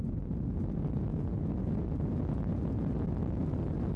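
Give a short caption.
Boeing 737-800 cabin noise: the steady, loud rumble of its CFM56 jet engines and the rushing airflow, heard from a window seat.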